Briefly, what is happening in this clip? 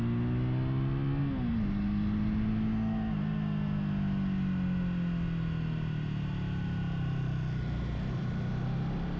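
Motorcycle engine running under way, its pitch rising and falling as it speeds up and slows.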